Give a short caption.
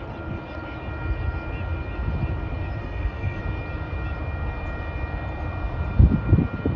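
TasRail TR-class diesel locomotive sounding its horn for the level crossing.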